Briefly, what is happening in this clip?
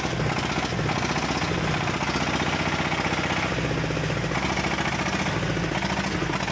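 A vehicle engine running steadily, its low hum holding even throughout.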